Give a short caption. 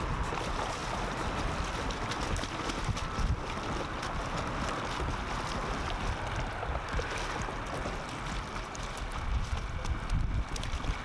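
Wind buffeting the microphone over small waves lapping and splashing against shoreline rocks.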